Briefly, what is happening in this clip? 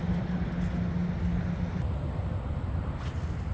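Steady rumble of highway traffic.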